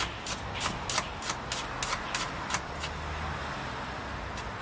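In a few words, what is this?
chopsticks mixing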